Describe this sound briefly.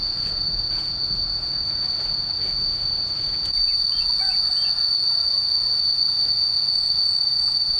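Insects droning in one steady, unbroken high-pitched note.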